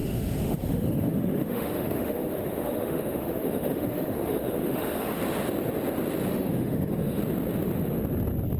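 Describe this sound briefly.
Airflow over a camera microphone during a tandem paraglider flight.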